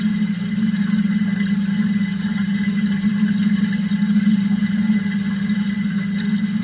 nearby Ohakvere
Sediment basin of Estonia oil shale mine. Recorded with contact mics from a tap on one of the pipes.
Ida-Virumaa, Estonia, July 2010